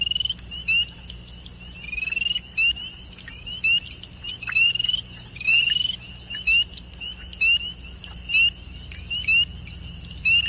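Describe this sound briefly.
Frogs calling in chorus.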